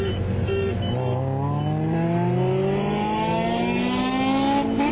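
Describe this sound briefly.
Four-cylinder car engine under hard acceleration through the gears. It starts as a steady drone.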